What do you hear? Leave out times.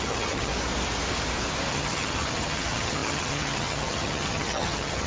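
A pot of liquid boiling hard over a gas burner: a steady bubbling hiss, with a couple of brief sharp knocks.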